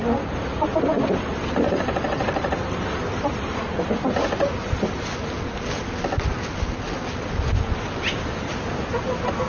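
Chickens clucking softly in short, scattered calls, with one brief high chirp near the end.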